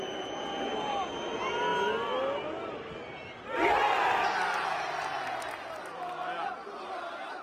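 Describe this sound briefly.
Football stadium crowd building in noise as a penalty is taken.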